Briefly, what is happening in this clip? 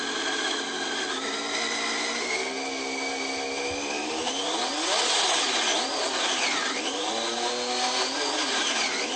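Motorcycle engine, just started, revved again and again: its pitch climbs in steps.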